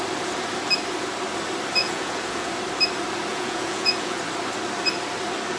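Alma Lasers hair-removal machine beeping briefly about once a second as its handpiece fires pulses, over the steady hum of the unit's cooling fan.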